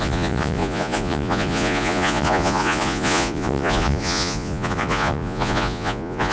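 Trading-card pack wrappers crinkling and tearing as packs are opened: an irregular run of crackles and rustles.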